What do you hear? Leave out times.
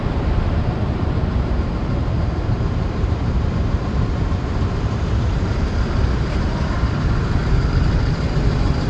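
Steady wind rumble on the microphone with open-air ambience.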